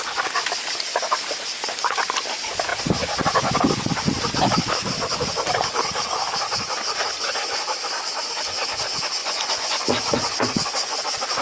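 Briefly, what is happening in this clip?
A dog panting with a ball toy in its mouth, short irregular breaths and small knocks, over a steady high-pitched hiss.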